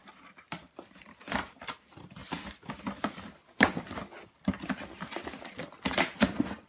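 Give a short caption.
Cardboard boxes being cut and pried open from the bottom: an irregular run of scraping, tearing and rustling of cardboard and packing tape, with small knocks.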